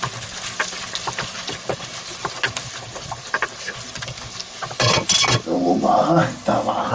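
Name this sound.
frying food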